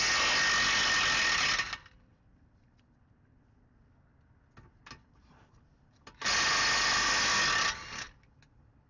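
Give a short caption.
DeWalt cordless impact wrench hammering on the front suspension bolts of a Toyota Sienna, loosening them to free the CV axle. Four loud bursts.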